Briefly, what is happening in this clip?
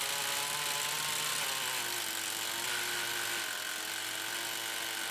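60cc two-stroke engine of a gas-powered Milwaukee impact wrench running steadily.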